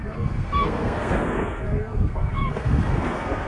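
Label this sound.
wind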